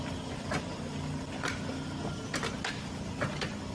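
Hand hoes chopping into stony soil: a handful of short, sharp, irregular knocks, the loudest a little before three seconds in, over a faint steady low hum.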